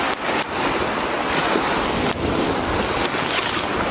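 Sea waves washing and breaking on a rocky shore, a steady rushing surf, with wind blowing across the microphone.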